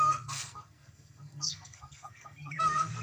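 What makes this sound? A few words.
chicken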